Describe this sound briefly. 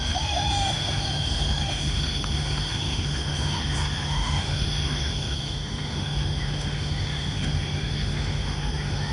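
Roosters crowing several times over a steady, high-pitched drone of insects, with a low steady hum underneath.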